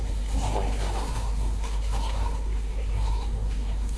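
A paint cup dragged across a wet, paint-covered canvas, a soft uneven scraping, over a steady low hum.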